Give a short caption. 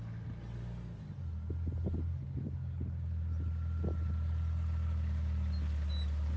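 Engine of a lifted Jeep Grand Cherokee ZJ running while the Jeep creeps along at low speed.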